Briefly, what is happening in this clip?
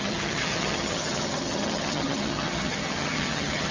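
Drum wood chipper driven by an electric motor, running loud and steady while chipping logs, with a steady low hum under the noise of the wood being cut.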